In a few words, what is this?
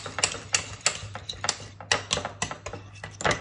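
spoon stirring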